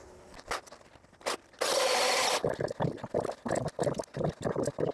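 Footsteps and rustling through grass as a man carries a cordless chainsaw that is not running, with two sharp clicks and a short burst of rushing noise about two seconds in.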